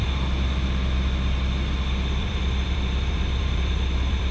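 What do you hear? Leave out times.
Cessna 172SP's four-cylinder Lycoming engine and propeller droning steadily, heard inside the cockpit in flight.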